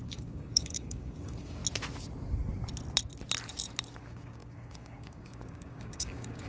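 Irregular metallic clicks and clinks from a pit bull's chain collar and leash clip as the dog pulls on the leash, over a low steady rumble.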